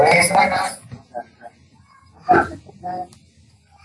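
Brief speech from a person's voice in the first second, then a short second utterance about two and a half seconds in, with quiet between.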